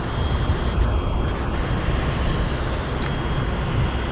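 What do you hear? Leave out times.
Steady roar of aircraft engines running nearby.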